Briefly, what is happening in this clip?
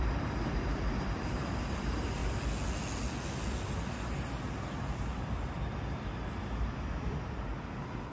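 Motor vehicle running close by.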